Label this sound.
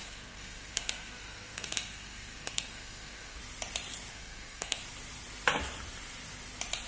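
computer mouse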